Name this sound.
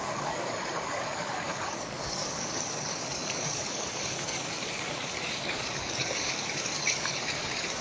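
stream water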